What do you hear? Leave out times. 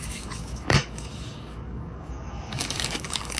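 A few sharp clicks and taps of small hard plastic toy pieces being handled.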